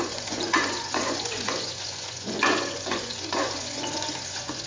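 Sliced shallots and garlic sizzling in a little oil in a small frying pan, stirred with a spatula. The spatula's strokes against the pan sound as a few sharp scrapes over the steady sizzle, the loudest about two and a half seconds in and just before the end. The aromatics are at the early sauté stage over low heat.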